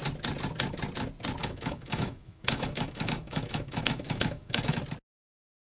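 Typewriter keys typing in a rapid run of clicks, with a short pause about two seconds in, stopping abruptly about four and a half seconds in.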